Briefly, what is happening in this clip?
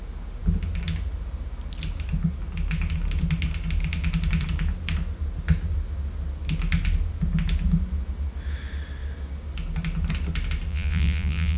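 Typing on a computer keyboard: irregular runs of quick keystrokes with short pauses between them, over a steady low hum.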